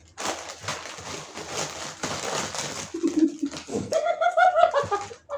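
Foil chip packets crinkling and rustling as they are bitten and pressed against the tabletop. From about two and a half seconds in, a muffled, pitched humming voice comes from someone straining with their face on a packet, loudest about a second later.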